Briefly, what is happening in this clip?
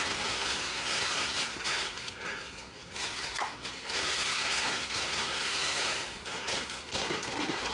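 Rustling and crinkling of a plastic sack and wrapped presents being set down under a Christmas tree, coming in uneven surges.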